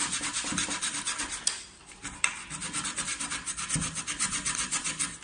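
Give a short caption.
Raw potato being rubbed up and down a stainless steel box grater: quick, even rasping strokes in four runs with short pauses between them.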